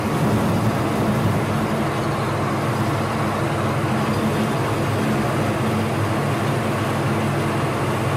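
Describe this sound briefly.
Metal-turning lathe running steadily with its chuck spinning while the cutting tool turns a metal workpiece, making a loud, even machine hum with a few held pitches.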